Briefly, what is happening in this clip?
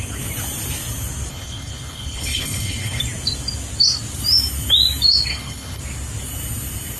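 Oriental magpie-robin singing: phrases of quick, varied whistled notes that jump up and down in pitch.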